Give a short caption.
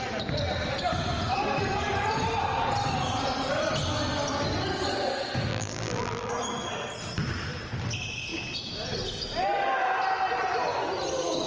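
Pickup-style basketball game: the ball bouncing repeatedly on the gym floor, with players' voices calling out in between, echoing in a large gymnasium.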